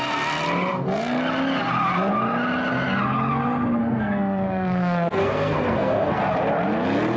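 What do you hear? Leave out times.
Drift cars' engines revving up and down in repeated arcs, over the steady squeal and hiss of tyres sliding sideways. More than one car is on course, so the rising and falling engine notes overlap.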